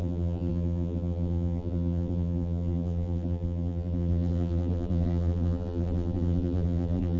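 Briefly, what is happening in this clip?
Airbus A320neo cabin noise in the climb, heard from a window seat.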